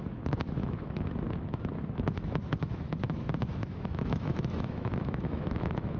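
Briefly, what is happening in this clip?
A big fireworks display: many aerial shells bursting at once, making a continuous rumble of booms with frequent sharp cracks over it, never pausing.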